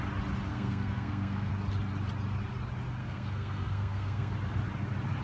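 A motor engine running steadily at one constant low pitch, with a light hiss over it.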